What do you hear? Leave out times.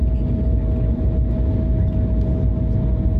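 Cabin noise of an Embraer E175 jet taxiing.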